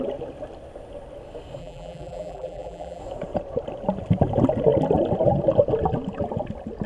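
Scuba divers' exhaled air bubbling up from their regulators, heard underwater as crackling, gurgling bubbles. The bubbling grows louder about four seconds in and eases off near the end.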